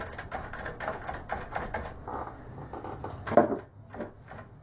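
A quick run of sharp clicks and rattles, about six a second for some two seconds, from handling an aerosol can of contact cleaner. A single louder knock follows about three and a half seconds in.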